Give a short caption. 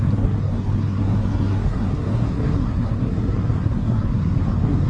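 A 2017 Harley-Davidson Street Bob's V-twin engine running loud through Vance & Hines Short Shot exhaust pipes, at a steady cruise on the road.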